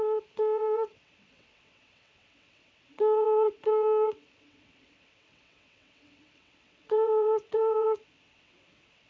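Telephone ringback tone in the British double-ring pattern, "brr-brr", heard three times while a call waits to be answered. Each ring is a pair of short steady tones at the same pitch.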